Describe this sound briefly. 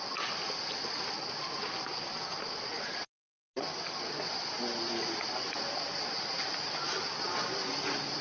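Steady, high-pitched chorus of forest insects, holding two even pitches throughout.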